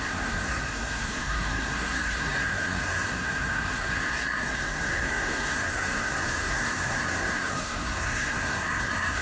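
Cordless electric pet clipper running steadily as its blade shaves the hair on a standard poodle's face and muzzle: an even buzz with a high whine.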